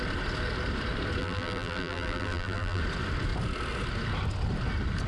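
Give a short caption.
A vehicle running steadily, a constant low rumble with road or wind noise over it.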